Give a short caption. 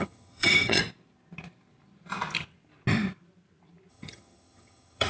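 Plates and food being handled at a dining table by hand.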